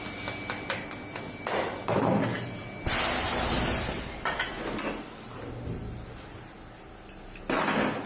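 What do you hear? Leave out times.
Shoemaker's hammer tapping tacks into a shoe last as the leather upper is pulled over it, in scattered sharp taps among handling and rustling of the shoe.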